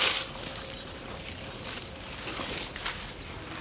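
A steady, thin, high-pitched insect drone, with a short rustle of steps through grass and leaves at the very start and a few faint ticks after it.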